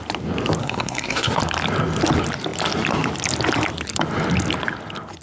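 Wooden chopsticks stirring rice cakes and fish cakes through thick spicy tteokbokki sauce in a plastic takeout tub: wet squelching and sloshing with many scattered sharp clicks.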